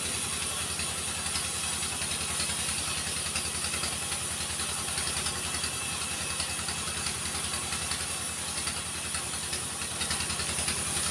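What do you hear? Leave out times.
Small log sawmill running steadily on its engine, with the blade cutting through a log and making a high hiss.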